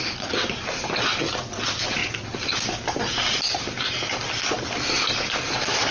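Two people chewing mouthfuls of bacon avocado cheeseburger close to the microphone: soft, wet mouth smacks and clicks at irregular intervals.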